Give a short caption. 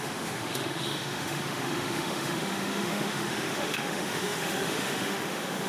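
Steady street traffic rumble from passing vehicles, with a few light clicks and clinks of metal tongs and a knife at a food cart.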